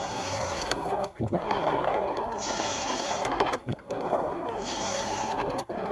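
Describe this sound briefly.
Drill press running, its twist drill bit cutting into thick aluminium angle: a steady motor hum with four short spells of high-pitched cutting noise as the bit bites. The bit is cutting the metal cleanly rather than grinding it.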